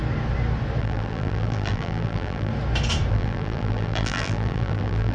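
A metal spoon clinking and scraping against a steel cooking pan, three short strikes about one and a half, two and a half and four seconds in, over a steady low hum.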